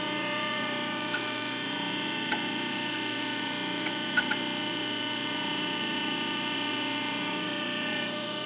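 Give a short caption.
Electric motor and hydraulic pump of a press brake's power unit running with a steady hum of several tones, with a few sharp clicks scattered through.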